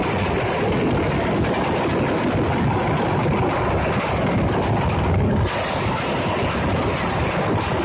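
Mascletà gunpowder firecrackers going off in a dense, unbroken barrage: countless bangs merge into one continuous, very loud rumble, turning harsher and more crackling a little past halfway.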